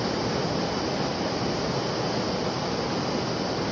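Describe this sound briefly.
Stream water rushing steadily and loudly, a constant noisy wash.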